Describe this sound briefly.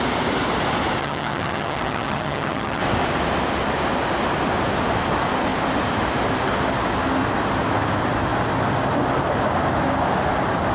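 Steady, even rushing noise of wind, with no distinct events and no train sound.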